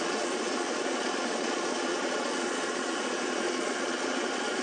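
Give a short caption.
A power-tool motor running steadily at a constant pitch, with an even rushing noise over it.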